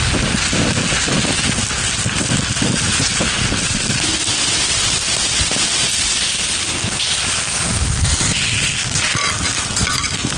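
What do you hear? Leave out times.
Steak sizzling on a flat rock heated by a campfire: a steady hiss of searing meat with a few small pops.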